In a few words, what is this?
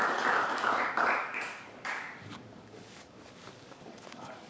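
audience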